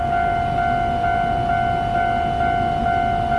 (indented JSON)
{
  "title": "Jianguo E. Rd., Taoyuan Dist. - Railroad Crossing",
  "date": "2017-07-27 09:46:00",
  "description": "Next to the railroad track, Cicada and Traffic sound, The train runs through\nZoom H2n MS+XY",
  "latitude": "24.99",
  "longitude": "121.32",
  "altitude": "100",
  "timezone": "Asia/Taipei"
}